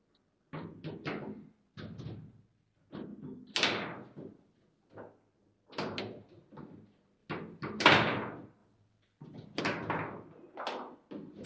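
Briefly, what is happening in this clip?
Foosball table in play: an irregular run of sharp knocks and bangs from the ball being struck and the rods and figures hitting the table.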